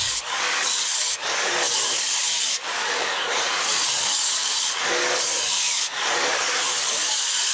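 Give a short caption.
Large angle grinder with an abrasive cut-off wheel cutting through a steel frame rail.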